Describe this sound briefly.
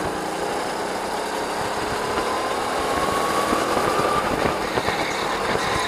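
Go-kart engine heard from the driver's seat while lapping a track, its pitch climbing as it accelerates and falling off for the corners several times.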